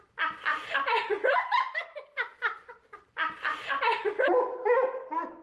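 Two young women laughing loudly and excitedly, in repeated high peals with a short lull around the middle.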